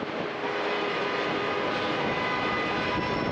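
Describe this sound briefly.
Passenger coaches rolling past on the rails: a steady rumble and rush of wheels on track.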